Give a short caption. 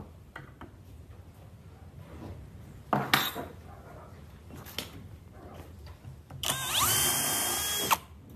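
Cordless drill boring holes into pine framing.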